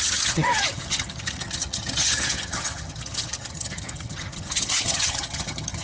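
Boxer dogs' paws scrabbling and pattering on a concrete driveway as they sprint off, with one short yelp about half a second in and another burst of scuffing about four and a half seconds in.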